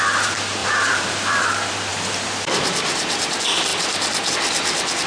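Toothbrush scrubbing teeth in quick back-and-forth strokes, a rasping rub several times a second, starting about two and a half seconds in.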